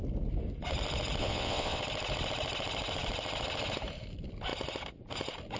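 Airsoft M60 electric gun (AEG) firing on full auto: the motor-driven mechanism cycles as rapid, even clicks. A long burst starts about half a second in and lasts about three seconds, followed by a few short bursts near the end.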